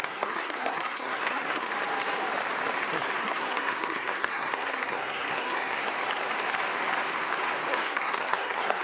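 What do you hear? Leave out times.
Audience applauding steadily, a dense even clapping, with a few voices faintly audible under it.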